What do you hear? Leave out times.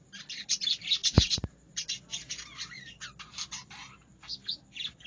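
Budgerigars chattering with high chirps and warbles.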